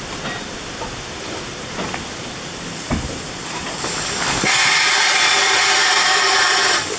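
Steam locomotive whistle blowing once, a steady call of about two seconds starting about two-thirds of the way in. Before it there is a steady low rumble from the narrow-gauge carriage and a single knock.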